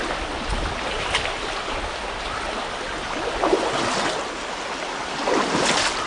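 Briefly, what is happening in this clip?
Mountain river water rushing steadily.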